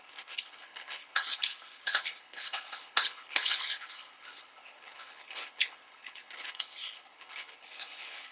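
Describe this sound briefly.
Metal spoons clinking and scraping against steel plates and bowls during a meal.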